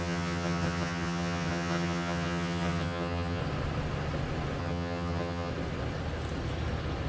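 Lifted full-size pickup truck's engine running steadily at low speed as the truck creeps forward; a low-pitched, even engine sound with no revving.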